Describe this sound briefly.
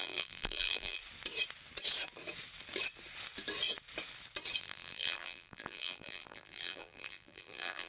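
Metal spatula scraping and stirring sliced onions, garlic cloves and whole cumin seeds frying in oil in a metal kadai, with the oil sizzling.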